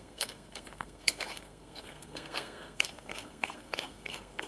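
Light, irregular clicks and small scrapes of metal parts being handled, as a threaded coupler is fitted and turned onto the punch's metal tube.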